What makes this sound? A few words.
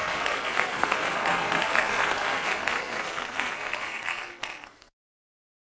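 applause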